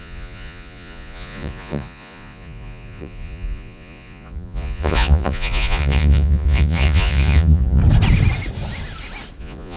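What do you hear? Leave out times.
Baitcasting reel being cranked, a steady whirring, with wind buffeting the microphone.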